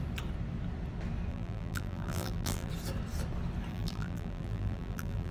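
Eating sounds and handling of a plastic tray of sweet shrimp: scattered soft clicks and short wet rustles, several over a few seconds, over a steady low background hum.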